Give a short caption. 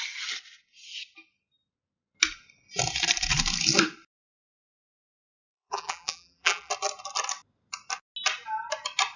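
Small magnetic balls clicking and snapping together in quick runs of sharp clicks.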